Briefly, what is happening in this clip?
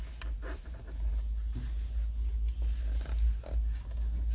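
Plastic trim around a BMW F30's gear selector switch panel being pried up with a plastic trim tool: scattered sharp clicks, ticks and scrapes as the tool works under the edge and the clips shift, over a steady low rumble.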